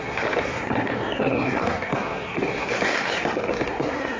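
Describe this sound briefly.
Fireworks going off overhead in a rapid series of bangs and crackles.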